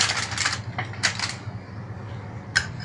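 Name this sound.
paper rustling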